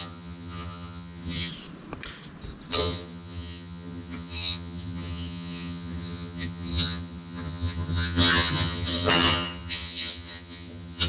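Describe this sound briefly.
Valve spring compressor at work on a Predator 212 Hemi cylinder head: scattered metallic clicks and clinks of the tool, valves and valve springs being handled.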